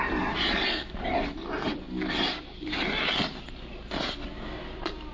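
Close-miked mouth sounds of someone eating braised pork off the bone: wet slurping, sucking and chewing in a string of noisy bursts, loudest in the middle.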